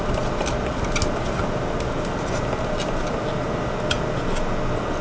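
A handful of light clicks and taps from fingers handling the plastic parts and cable connector of an opened Dell Latitude D630 laptop, scattered over a steady background hiss.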